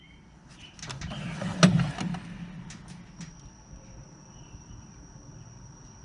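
A metal tool chest drawer sliding open on its rails, with clicks and a clatter of the wrenches and ratchets inside. The sharpest clack comes about one and a half seconds in, and a thin steady high tone follows.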